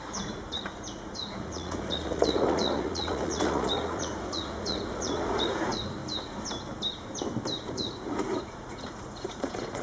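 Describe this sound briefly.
Water sloshing and dripping as wet plywood sheets are lifted out of a shallow soaking bath.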